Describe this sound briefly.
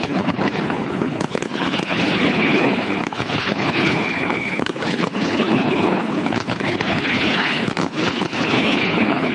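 Daytime fireworks display firing continuously.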